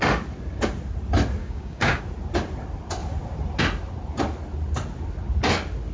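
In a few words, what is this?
hand slaps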